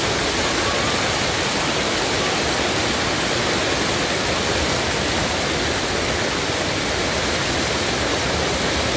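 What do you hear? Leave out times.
Steady rush of river water spilling over a low concrete weir.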